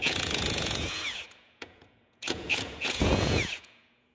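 Impact wrench hammering in two bursts of about a second each, a whining, rattling run on each bolt as the two bolts holding a corn head's gathering-chain idler arm are spun out.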